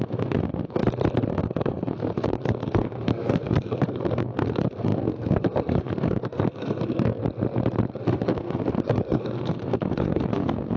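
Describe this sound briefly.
Mountain bike rattling fast down a rough, rocky gravel track: tyres crunching over loose stones and the bike and camera mount clattering with constant small knocks over a steady rumble.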